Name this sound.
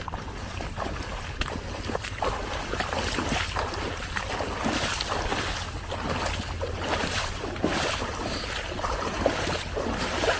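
wading footsteps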